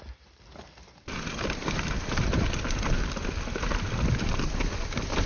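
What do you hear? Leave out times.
Mountain bike riding over a rocky gravel trail: tyres crunching over stones, with the bike rattling and clicking.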